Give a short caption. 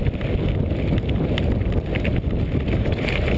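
Wind buffeting the microphone over the crunch of mountain-bike tyres rolling on loose gravel and stones, with frequent small clicks and rattles from the bike and camera mount jolting over the rough track.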